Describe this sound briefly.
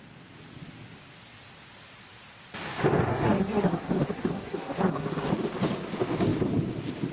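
Thunder rumbling in long rolling peals during a rainstorm, with the hiss of rain underneath. A rumble fades out early on.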